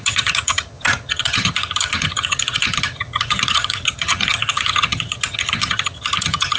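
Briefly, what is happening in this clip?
Fast, continuous typing on a custom 60% mechanical keyboard with lubed Gateron Milky Top Black linear switches, a polycarbonate plate, DSA keycaps and a clear plastic case. Dense key clicks with a few short pauses.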